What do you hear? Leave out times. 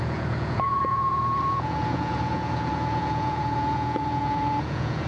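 Fire engine's diesel engine running at a low, steady rumble as the truck pulls up and sits at a hydrant.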